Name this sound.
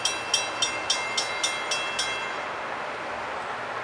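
crossing bell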